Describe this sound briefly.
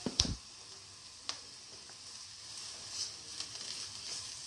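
Sliced onions sizzling in hot oil in a frying pan. A spatula stirs them, with a few sharp clicks where it knocks against the pan.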